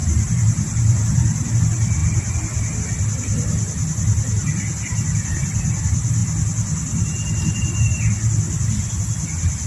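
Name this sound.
dove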